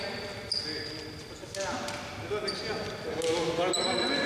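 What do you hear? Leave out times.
Basketball bouncing on a hardwood court in a large, mostly empty hall, with players' voices.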